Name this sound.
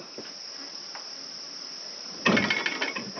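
sawmill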